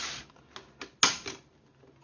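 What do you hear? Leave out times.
Plastic DVD disc trays and discs being handled: scattered sharp clicks, clacks and short rustles as the discs are pressed and lifted off their hubs.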